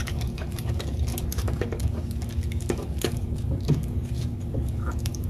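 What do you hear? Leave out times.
Handling noise: scattered light clicks, taps and rustles as a bundle of carbon-fibre rods, plastic fittings and wires is gathered together and strapped with Velcro, over a faint steady hum.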